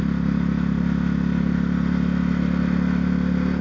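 Honda CB Twister 250's single-cylinder engine running at a steady pitch as the motorcycle cruises at about 35 km/h.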